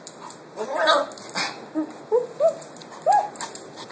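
Maltese puppies whimpering: a string of short whines, each rising then falling, from about halfway through, after two louder noisy bursts a little under a second in.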